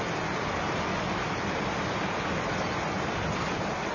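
Steady rush of water pouring over rocks in a small river rapid.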